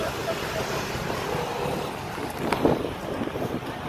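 Steady low rumble of outdoor background noise, with faint voices in the first second or two and a short click near the three-second mark.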